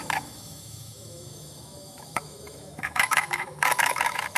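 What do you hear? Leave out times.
LEGO gumball machine being worked by hand.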